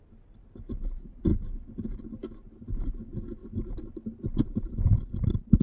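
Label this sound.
handling noise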